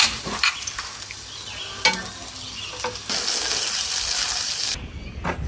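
A few sharp taps as pats of butter are knocked off a knife into a non-stick frying pan, then butter sizzling as it melts in the hot pan; the sizzle cuts off abruptly near the end.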